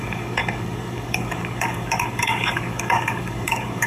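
Metal fork clicking lightly against a glass mixing bowl as thick deviled-egg filling is stirred, about ten scattered, irregular taps, over a faint steady low hum.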